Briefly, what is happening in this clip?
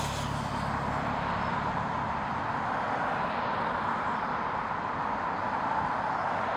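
Jet airliner engines running, a steady rushing noise that swells and eases slowly.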